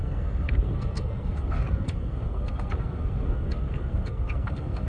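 A person chewing food with mouth closed, giving small scattered clicks and smacks, over a steady low rumble of wind on the microphone.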